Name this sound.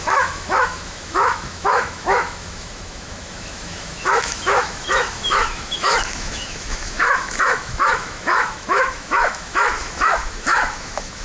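dog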